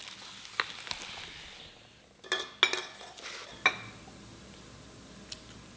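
Tableware being handled: a ceramic plate and cutlery clink sharply four times with a short ring, the loudest about two and a half seconds in, with a soft rustling in between.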